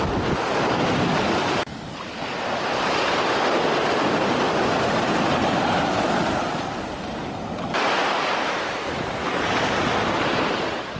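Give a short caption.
Rough sea surf: waves breaking and washing ashore.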